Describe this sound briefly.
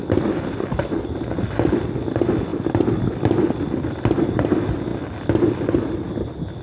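Fireworks going off over the harbour.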